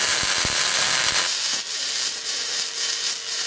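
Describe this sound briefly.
Wire-feed welder arc laying a bead on steel, a steady crackling sizzle.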